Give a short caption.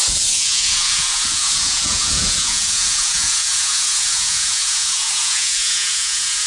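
CNC plasma table's torch at 45 amps on 14-gauge sheet, making a test cut.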